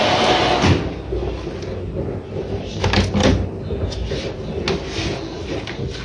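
Steady running noise of a front-loading washing machine, which stops suddenly about half a second in. Then a tumble dryer's door is pulled open by hand, with several sharp clicks and knocks from the door and its catch.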